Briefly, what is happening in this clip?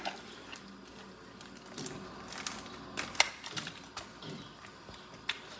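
Kitchen utensils clicking and knocking against cookware, a handful of short sharp knocks spread out, with faint background voices.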